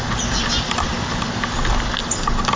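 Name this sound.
bird feeder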